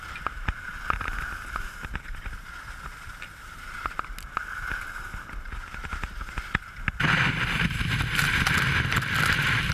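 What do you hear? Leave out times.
Skis hissing and scraping through soft snow with wind rushing over the camera microphone during a fast downhill run.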